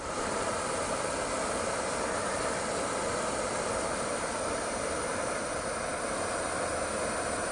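Jetboil gas canister stove burning, a steady rushing noise from the burner as it heats water in its cup toward the boil; it cuts in sharply just after the start.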